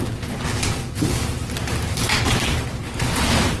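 Rustling and scuffing of a large cardboard box and its packing being handled, in a series of short irregular bursts as it is reached into and tipped.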